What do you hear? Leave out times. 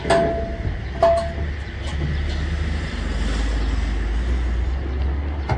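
Steel square tubing of a roof frame being handled.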